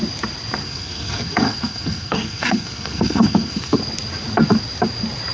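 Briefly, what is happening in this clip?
A wooden stick sloshing and knocking in a plastic bucket of liquid rubber latex, about a dozen irregular knocks and splashes. A steady high-pitched insect buzz runs underneath.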